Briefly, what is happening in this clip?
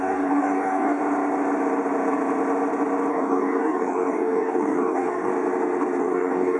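Ferrari 312 T4's flat-12 Formula One engine being warmed up: it idles steadily.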